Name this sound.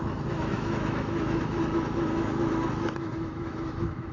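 engine noise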